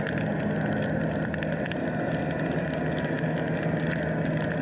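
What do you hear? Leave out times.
Underwater ambience heard through a camera's waterproof housing: a steady hum of distant boat engines carried through the water.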